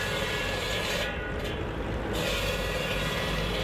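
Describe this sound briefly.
Tractor-powered cordwood circular saw bench driven by a Ferguson TE20, its blade sawing through logs for firewood over the tractor's steady engine.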